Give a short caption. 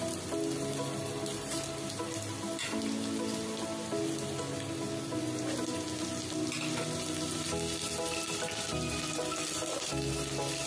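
Lentils, peanuts, cashews and spices sizzling in hot oil in a stainless steel pan as a South Indian tempering, stirred and scraped with a spatula.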